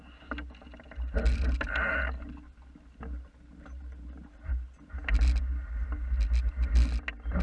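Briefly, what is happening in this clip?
Wind buffeting the camera microphone in gusts, with water slapping and splashing against the hull of a small wooden sailing dinghy under way. The gusts swell and fade several times.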